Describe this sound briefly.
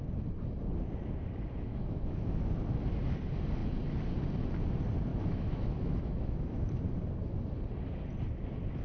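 Airflow buffeting an action camera's microphone during a tandem paraglider flight.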